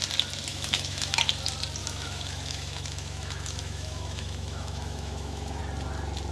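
Chopped ginger sizzling and crackling in hot oil in a pan: loudest as it goes in, then settling to a steadier, quieter sizzle. A steady low hum runs underneath.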